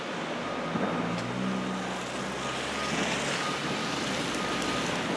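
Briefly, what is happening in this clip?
Road traffic on a wet, snowy road: a steady rush of engines and tyres on slush.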